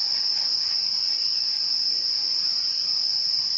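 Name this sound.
insects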